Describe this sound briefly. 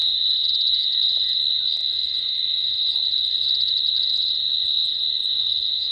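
Steady night chorus of crickets and other insects: a continuous high-pitched trilling that never breaks.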